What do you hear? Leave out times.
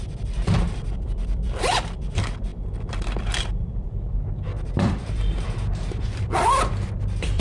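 Zipper of a fabric pencil pouch being pulled in two short strokes.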